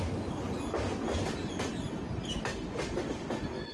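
Passenger train running along the track, a steady low rumble with irregular sharp wheel clacks, the loudest about a second in.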